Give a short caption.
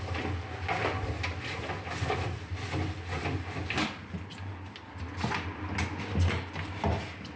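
Plastic kitchen containers, a salad spinner and a clear herb-keeper box with a perforated insert, handled with rubber gloves: continual clattering, knocking and rubbing of plastic, with a few brief pauses.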